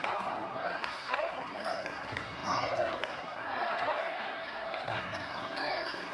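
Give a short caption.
Live gym sound of a basketball game: a basketball bouncing on the hardwood court under a steady babble of crowd voices and shouts.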